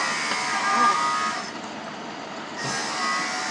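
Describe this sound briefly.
People's voices talking on and off.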